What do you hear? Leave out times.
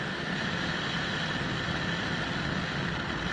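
Open-cockpit microlight aircraft's engine and propeller running steadily in cruise, mixed with wind rushing past the microphone.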